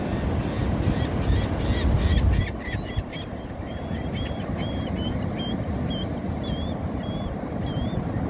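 Ocean surf washing steadily on a sandy beach, with a heavy low rumble that stops about two and a half seconds in. Birds call throughout the second half in a string of short, high chirps, about two a second.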